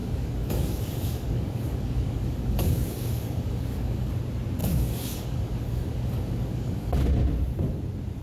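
Medicine ball thrown at a wall target, striking it with a sharp slap about every two seconds. About six and a half seconds in comes a much louder heavy thud as the ball is dropped onto the rubber gym floor. A steady low hum runs underneath.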